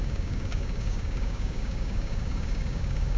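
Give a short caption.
2015 Ram 2500 pickup's engine idling, a steady low rumble heard from inside the cab.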